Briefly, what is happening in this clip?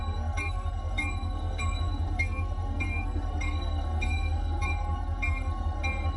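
EMD GP40-2 diesel-electric locomotive, its turbocharged 16-cylinder engine running with a low steady rumble as it rolls slowly past.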